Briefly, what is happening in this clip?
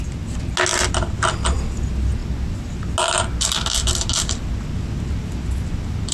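Small LEGO-compatible plastic building-block pieces clicking and tapping as they are handled and snapped together: scattered single clicks.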